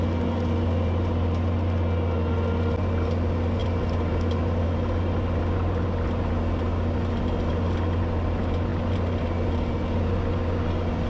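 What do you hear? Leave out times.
66-inch Brush Cat rotary brush mower running steadily under power, a constant low machine hum.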